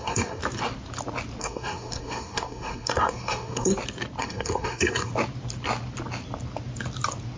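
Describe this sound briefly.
A person chewing crunchy salad leaves close to the microphone.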